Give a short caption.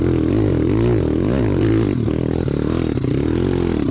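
Pit bike's single-cylinder four-stroke engine running under changing throttle, the revs rising and falling throughout as it climbs over rough ground. There are occasional knocks and rattles.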